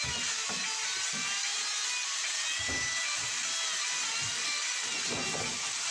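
Diced lamb frying in a thick spice paste in a pan, with a steady sizzle. A wooden spatula scrapes and knocks against the pan as the meat is stirred.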